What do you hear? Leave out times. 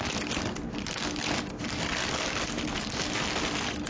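Clear plastic bag crinkling as it is handled and pulled off a plastic model airplane wing.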